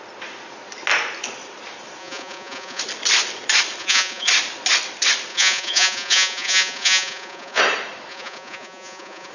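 Trigger spray bottle misting the shaped baguette dough before baking: one spritz about a second in, then a quick run of about a dozen spritzes at about three a second, and one more near the end.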